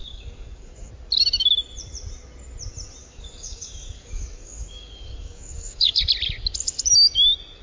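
Small birds chirping and singing: a string of short high chirps and falling whistled notes, busiest and loudest about six to seven and a half seconds in.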